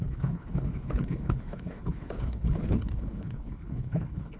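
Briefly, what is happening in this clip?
UAZ 2206 van driving over a rough dirt track, heard from the cab: a low engine and road rumble with frequent knocks and rattles from the bumpy ride.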